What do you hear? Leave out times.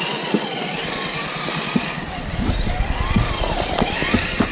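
Traxxas TRX-4 1/10-scale RC crawler's electric motor and geared drivetrain whining, the pitch rising and falling as the throttle changes, with scattered clicks and knocks from its tires on roots and dirt.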